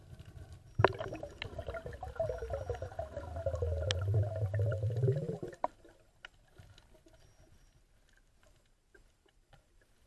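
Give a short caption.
Muffled underwater water noise around a camera held by a diver.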